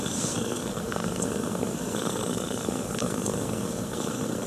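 Domestic cat purring steadily, close up.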